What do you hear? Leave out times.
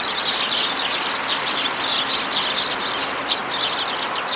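Many small birds chirping busily and continuously, their short calls overlapping, over a faint steady background noise.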